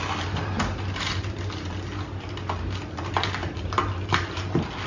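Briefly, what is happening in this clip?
Fingers handling a cardboard Cadbury Dairy Milk chocolate advent calendar, with scattered small clicks and crackles as one of its perforated doors is picked open.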